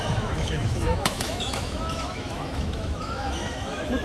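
Reverberant badminton-hall ambience: a background of many voices talking, with occasional sharp knocks from play on the courts, the loudest a little over a second in.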